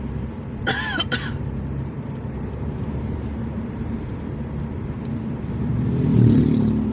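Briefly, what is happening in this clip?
Steady engine and road-noise drone of a moving car, heard from inside the cabin.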